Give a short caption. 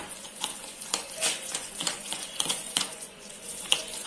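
A spoon stirring thick, wet semolina and green pea idli batter in a glass bowl.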